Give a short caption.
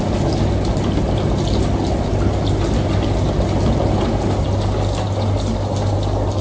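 Layered ambient mix of a washing machine running with a steady low hum, under the pouring water of a shower and rain with scattered faint drop ticks.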